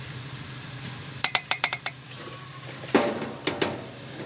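Serving spoon clinking against the rim of a stainless steel saucepan in a quick run of five taps, as gravy is knocked off it, followed a little later by a few louder clanks as the pot and spoon are put down.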